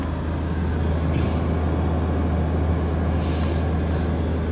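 Van engine idling steadily, a low hum heard from inside the cab, with a couple of faint brief hisses.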